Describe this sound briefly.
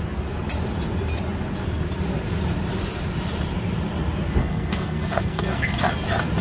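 A metal spatula stirring noodles in boiling water in a metal wok.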